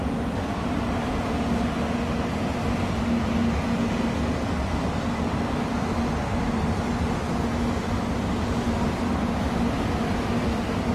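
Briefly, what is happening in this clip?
Doctor Yellow (Class 923) Shinkansen inspection train pulling out and running past, a steady rumble of the cars with a held hum and a higher motor whine.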